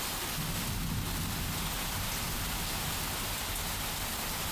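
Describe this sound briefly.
Heavy rain falling steadily on a wet parking lot.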